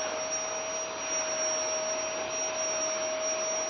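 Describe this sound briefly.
Volta vacuum cleaner running steadily with a constant whine.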